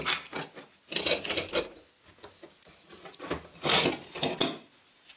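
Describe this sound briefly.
Workbench handling sounds: scattered knocks, taps and rubs as a stack of glued veneer sheets is squared up and taped on a cutting mat.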